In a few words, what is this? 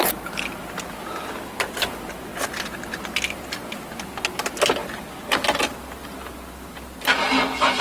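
car engine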